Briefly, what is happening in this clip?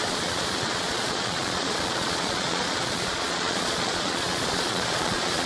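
Fast river rushing over whitewater rapids: a steady, even hiss of water that never changes.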